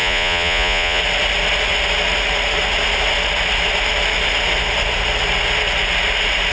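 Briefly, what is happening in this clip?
Steady in-flight noise of a Sonex light airplane: loud rushing airflow with the drone of its Volkswagen-based engine underneath, unchanging throughout.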